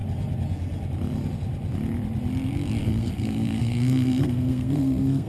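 Dirt bike engine running, its pitch climbing in small steps for a few seconds over a steady low engine hum.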